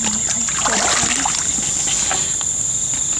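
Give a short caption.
A steady, high-pitched insect drone from the field, with a few small splashes of hands groping in shallow muddy water.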